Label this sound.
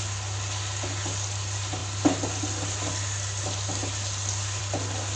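frying food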